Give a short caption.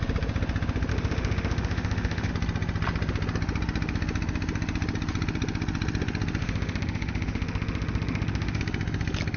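An engine running steadily.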